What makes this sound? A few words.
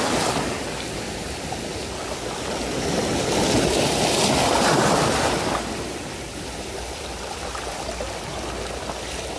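sea waves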